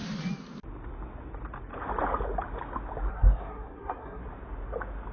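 Shallow swamp water splashing and sloshing as a chain pickerel is lowered into it by hand and released. The splashing is strongest about one and a half to two and a half seconds in, followed by scattered small drips and ticks.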